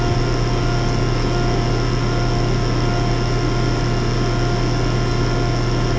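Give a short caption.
A steady low electrical hum with a few fainter higher tones over a faint hiss.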